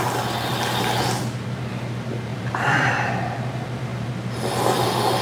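A man slurping and sucking juice out of a whole watermelon pressed to his mouth. Three long, hissing slurps with short pauses between them.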